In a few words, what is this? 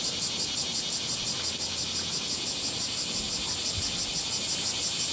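cicadas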